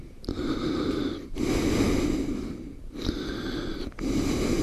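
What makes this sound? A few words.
breathing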